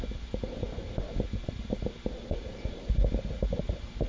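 Rapid, faint plastic clicking and clacking of 3x3 speedcubes being turned fast during a solve, over a low rumble.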